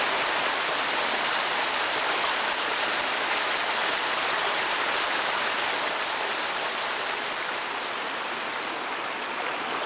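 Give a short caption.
Stream water rushing steadily.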